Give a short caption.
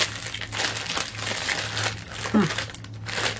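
Clear plastic sweet packet crinkling and rustling as it is handled.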